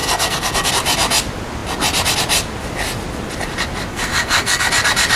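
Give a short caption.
Hand sanding a cast resin figure part with a small piece of sandpaper to take off mold lines.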